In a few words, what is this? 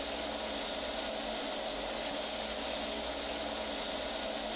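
shower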